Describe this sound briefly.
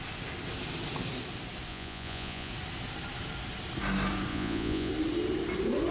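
Double-side woodworking machine with its cutter heads running steadily.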